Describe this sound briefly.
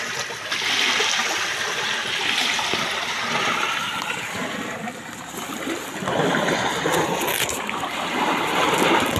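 Small waves lapping and washing against a rocky, sandy sea shore, a steady wash of water.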